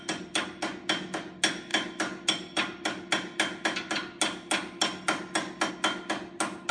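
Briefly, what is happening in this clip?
Soft-face hammer tapping a new swivel hub bearing cone into the steering knuckle of a Toyota LandCruiser 70 series to seat it square.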